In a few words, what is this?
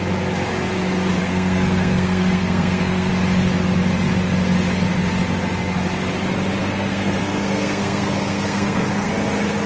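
boat engine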